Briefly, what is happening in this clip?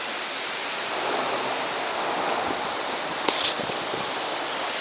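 Hailstorm.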